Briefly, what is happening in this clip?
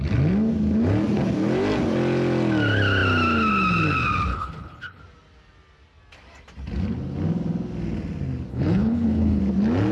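A motor vehicle's engine revving up and down over and over.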